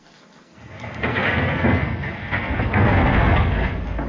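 A heavy lathe sliding and tipping off the back of a trailer onto the ground: a rising rumble of metal grinding and scraping that builds about a second in and is loudest near the end.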